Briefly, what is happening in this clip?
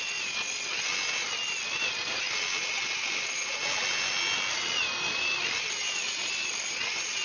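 Electric drill in a drill stand boring through a steel flat bar, running together with an angle grinder cutting steel; a steady power-tool whine whose pitch wavers as the tools take load.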